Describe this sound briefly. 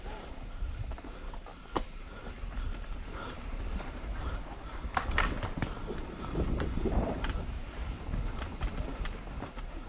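Mountain bike descending a dirt singletrack: chain and frame rattling, with frequent sharp knocks as the wheels hit bumps and roots.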